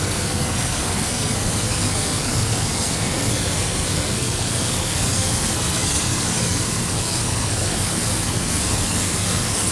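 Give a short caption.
CNC profile-cutting torch burning through steel plate: a loud, steady hiss.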